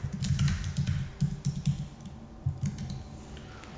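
Typing on a computer keyboard: a quick run of keystrokes for about three seconds, then it stops.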